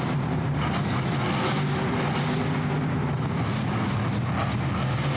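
A monster truck's supercharged V8 engine running loud and steady, a continuous drone with no breaks.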